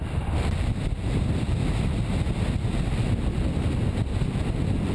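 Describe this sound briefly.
Steady wind buffeting the microphone of a camera flying under a paraglider, a dense rushing noise heaviest in the low end that swells and eases slowly.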